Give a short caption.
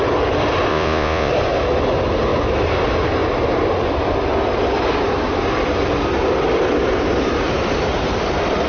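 Jet engines of a twin-engine Airbus A330 running at takeoff power during its takeoff roll. The sound is loud and steady.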